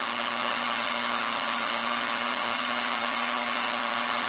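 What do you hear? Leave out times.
Milling machine running with a roughing end mill skimming a face of a 5/8-inch aluminium bar, a steady machine hum and cutting noise.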